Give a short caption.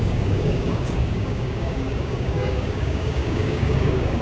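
Steady road-traffic noise with indistinct voices mixed in.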